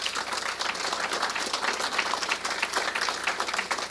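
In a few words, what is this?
applause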